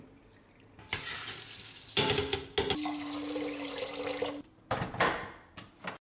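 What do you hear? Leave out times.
Water poured from a spouted container onto rice in a stainless-steel mesh strainer over a sink, splashing through the grains to rinse them.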